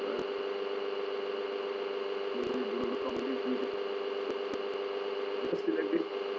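Steady background hum and hiss with a few faint computer mouse clicks.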